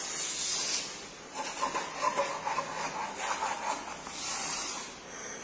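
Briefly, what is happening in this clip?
Paintbrush bristles rubbing and scraping over paper in strokes: two long hissing swishes.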